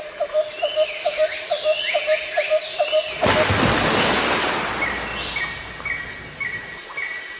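Cockatiel calling in a rapid run of short chirps, about four a second, with higher whistles over them. Near the middle there is a rush of noise, and then an even series of short higher notes about two a second.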